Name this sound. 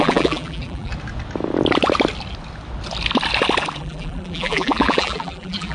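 fishing lure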